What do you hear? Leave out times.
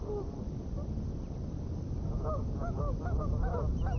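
A flock of waterbirds calling.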